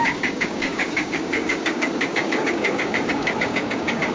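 Live-steam miniature locomotive running past at speed, its exhaust beating in a quick, even rhythm of about six chuffs a second.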